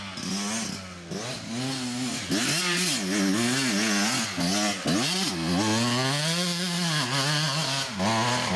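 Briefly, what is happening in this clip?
2003 Kawasaki KX125's single-cylinder two-stroke engine revving hard up and down over and over as the dirt bike climbs a rough hill.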